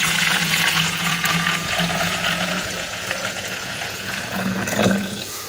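Water poured into the neck of a plastic pump sprayer's tank, a splashing stream that gradually thins and fades out over about five seconds.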